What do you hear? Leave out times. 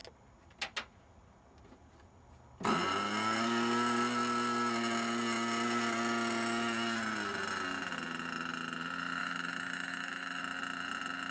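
R/C Cessna 182 model airplane's small fuel engine running.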